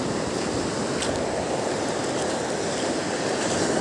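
Sea surf breaking and washing over a pebble beach: a steady rushing wash.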